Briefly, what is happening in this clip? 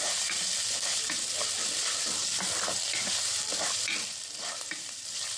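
Chopped ginger, garlic and green chillies sizzling in hot oil in an earthenware pot, stirred with a wooden spatula that scrapes and clicks against the pot.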